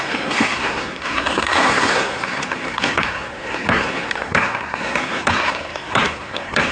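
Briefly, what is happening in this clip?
Parang (machete) chopping at the base of a slender tree trunk.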